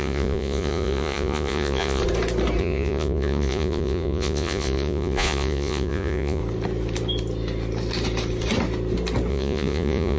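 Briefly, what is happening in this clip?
Gift bag and tissue paper rustling and crackling as hands dig through them.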